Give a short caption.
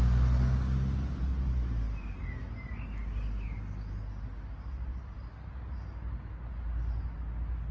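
A car driving past.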